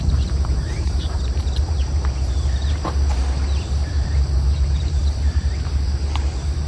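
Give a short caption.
Outdoor ambience: a steady low rumble with scattered faint bird chirps.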